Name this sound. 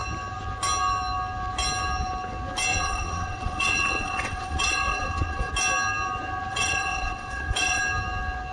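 bell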